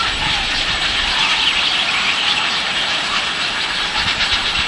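Many nestling birds calling together from the nests of a tree-top rookery, a continuous dense mass of calls with no break, over low wind rumble on the microphone.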